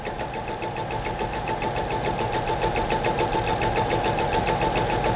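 Pfaff electric sewing machine running steadily, the needle stitching in a fast, even rhythm, then stopping with a click near the end.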